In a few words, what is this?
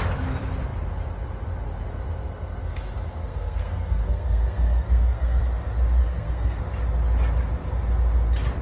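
locomotive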